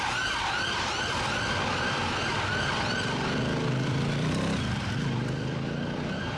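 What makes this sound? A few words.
fire engine siren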